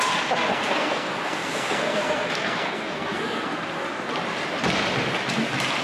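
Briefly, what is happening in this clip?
Ice hockey game in an indoor rink: indistinct voices of spectators talking and calling out, with sharp thuds and slams of the puck and players hitting the boards several times.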